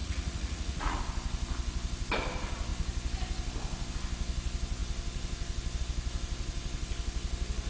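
Two sharp tennis-ball impacts with a short echo, a little over half a second in and again about a second later, over a steady low hum with a fast, even pulse.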